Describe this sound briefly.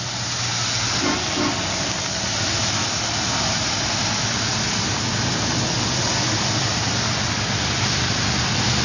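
A convoy of heavy trucks driving past, engines running over a steady hiss of tyres on the wet road.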